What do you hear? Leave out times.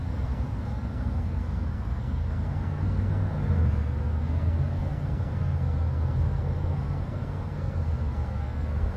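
Steady rushing noise of the flooded, fast-flowing river in its concrete channel, mixed with traffic noise from the adjacent freeway. A low rumble rises and falls underneath.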